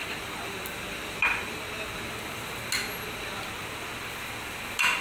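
A metal spoon clinking against a glass baking dish three times while white sauce is spread in it. Each is a sharp tap with a brief ring; the last is the loudest.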